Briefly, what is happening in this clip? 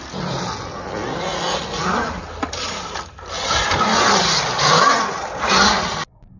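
Dirt bike engine revving up and down over and over as it is ridden around a concrete bowl, with tyre noise on the concrete.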